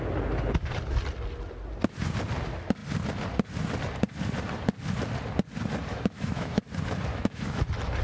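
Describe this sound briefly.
Aerial firework shells bursting in quick succession.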